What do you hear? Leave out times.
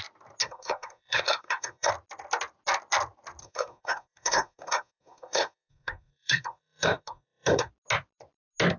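Small magnetic balls clicking and snapping together as hand-built magnetic-ball blocks are pressed and stacked: sharp clicks at irregular intervals.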